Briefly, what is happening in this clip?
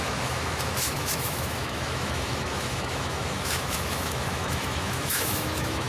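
Outboard motorboat passing close by.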